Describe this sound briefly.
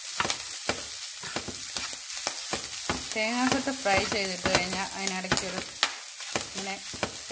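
Clam meat sizzling in a nonstick frying pan while a wooden spatula stirs it, with steady scraping and tapping on the pan. The meat is being fried down until crisp and dark.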